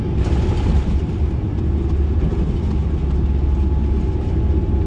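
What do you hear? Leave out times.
Cabin noise of a Boeing 787-10 rolling on the ground after landing: a steady low rumble with a thin steady whine over it and a few short knocks spread through it.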